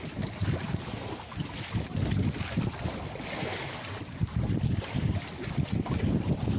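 Wind buffeting the microphone in gusts, over sea water washing against a small outrigger boat, with a louder swash of water a little past halfway.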